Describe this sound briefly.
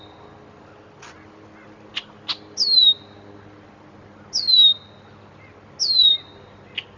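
Juvenile bald eagle calling.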